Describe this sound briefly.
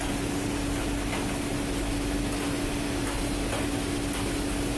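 Steady drone of a ship's machinery.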